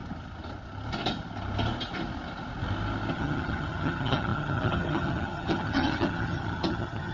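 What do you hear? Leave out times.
Kubota M6040 tractor's four-cylinder diesel engine working under load through dry brush, its note rising and falling.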